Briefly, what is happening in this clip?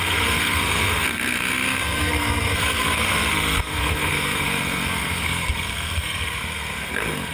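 Honda CRF450R's single-cylinder four-stroke engine under way, revs rising and falling as it shifts through the gears.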